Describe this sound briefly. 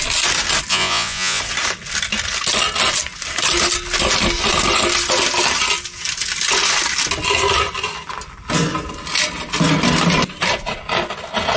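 Stainless steel stovepipe of a tent wood stove being taken down and handled: repeated metallic scrapes and clinks of the tube sections, with brief ringing.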